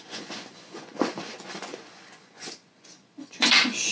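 Soft, irregular rustling and small knocks of hands rummaging through a fabric tote bag, with one short, louder rustle near the end.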